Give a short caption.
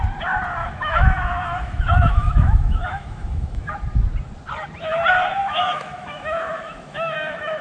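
A pack of rabbit beagles baying on a rabbit's trail, many voices overlapping in a steady run of calls, which tells that the dogs are on the scent. A few low rumbles on the microphone.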